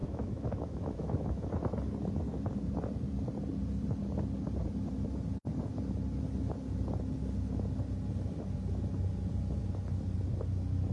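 Outboard motor on a small boat running steadily at speed, a low drone under rushing water and wind buffeting the microphone. Choppy splashing is dense in the first half and thins out later. The sound cuts out for an instant about halfway.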